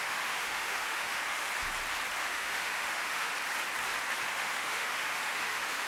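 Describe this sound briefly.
Theatre audience applauding.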